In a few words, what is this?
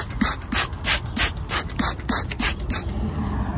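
spray bottle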